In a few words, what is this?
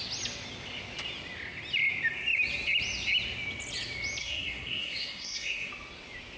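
bird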